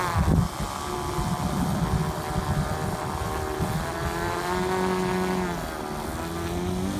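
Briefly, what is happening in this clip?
Engine of a Hangar 9 Nexstar R/C trainer airplane running on the ground, its pitch rising and falling as the throttle is worked while it taxis.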